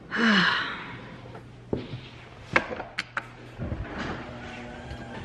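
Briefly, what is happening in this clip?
Puffy jacket rustling as it is pulled on.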